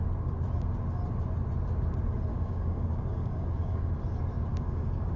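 Steady low rumble of a car's engine and tyre noise, heard from inside the cabin of a car on the move.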